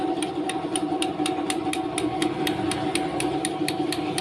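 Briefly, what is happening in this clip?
A machine running with a steady hum.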